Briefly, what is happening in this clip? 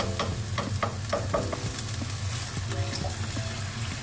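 Mince sizzling in a ceramic-coated frying pan while a plastic spatula stirs and scrapes it.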